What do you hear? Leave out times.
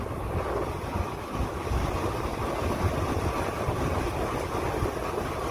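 Wind buffeting the microphone over the steady rush of sea water streaming along the hull of a container ship under way.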